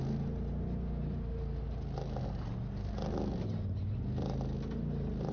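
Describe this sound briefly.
Off-road side-by-side UTV engine running as it drives over a rough dirt trail, its pitch rising and falling with the throttle, with short knocks and rattles from the bumpy ground.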